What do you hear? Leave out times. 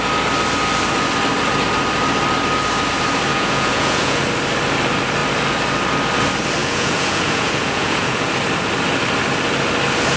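A wheat thresher driven by an Al Ghazi tractor's power take-off runs steadily as wheat is fed into it, making a dense, even machine din.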